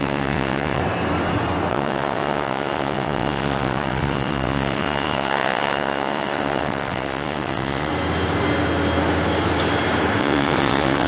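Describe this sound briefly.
Embraer 175's twin turbofan engines, first a steady jet rush while taxiing.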